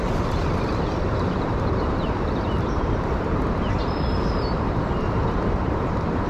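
Steady rushing of river current, with a few faint bird chirps and a brief thin high call about halfway through.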